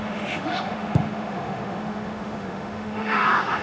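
Pitch-side sound of a football match in a near-empty stadium: a steady low hum and faint background, one ball kick about half a second in, and a brief shout from a player near the end.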